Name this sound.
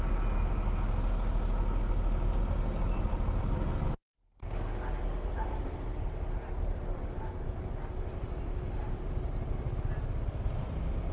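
motorcycle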